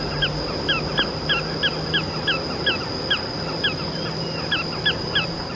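Small pratincoles calling repeatedly: short, sharp, downward-slurred notes, about three a second, over a steady high-pitched insect drone.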